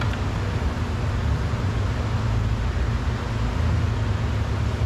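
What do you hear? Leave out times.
Steady low rumble of workshop background noise.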